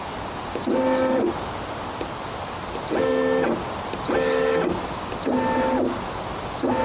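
Brother LB5000S embroidery unit's carriage motor driving the hoop five times. Each move is a steady whine of about half a second, set off by a short touchscreen beep. The hoop is being moved to the corners of the design to check the embroidery placement.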